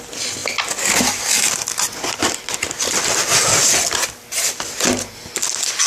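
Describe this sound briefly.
Cardboard box being opened by hand.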